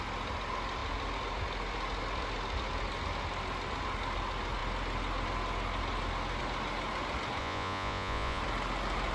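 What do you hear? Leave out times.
Scania G440 tractor unit's 13-litre straight-six diesel engine idling steadily.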